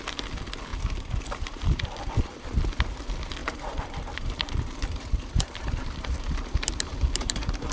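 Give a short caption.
Hardtail mountain bike riding down a rough trail: a continuous low rumble with many quick clicks and knocks from the bike rattling over bumps.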